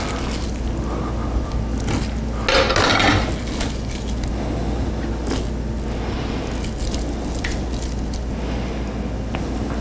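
Raw ground meat being put into a stainless steel mixing bowl of wet ingredients: soft handling and squishing noises with one louder burst about two and a half seconds in.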